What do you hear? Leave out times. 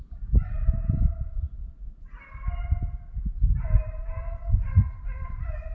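Hunting hounds baying in short repeated notes.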